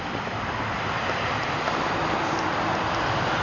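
Steady outdoor rushing noise with a faint low hum, slowly growing louder: wind on the microphone over distant road traffic.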